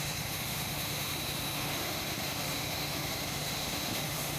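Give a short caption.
Homemade band sawmill running steadily.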